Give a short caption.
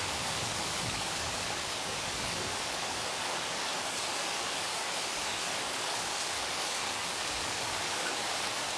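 Heavy rain falling steadily.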